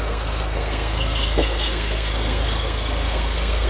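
Steady outdoor rushing noise with a low rumble, like wind on the microphone, with several short, high, falling bird chirps in the middle.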